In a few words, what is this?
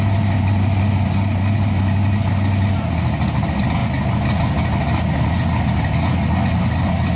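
car engine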